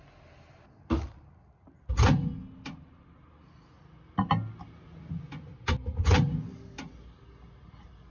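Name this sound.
kitchen sounds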